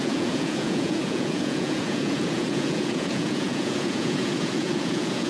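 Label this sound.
river weir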